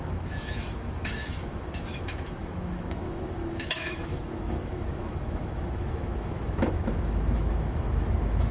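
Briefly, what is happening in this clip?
Food sizzling on a flat-top griddle while a metal spatula scrapes and taps across the steel, scooping fried sausage slices, bean sprouts and egg into a paper cup.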